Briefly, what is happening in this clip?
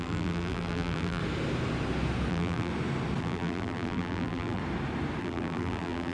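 Electric low-floor tram approaching on street track and passing close, its wheels rolling on the rails with a steady rumble.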